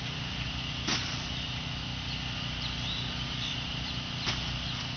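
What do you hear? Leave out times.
Portable generator running steadily with a low hum, with a few sharp strikes of a shovel digging into soil.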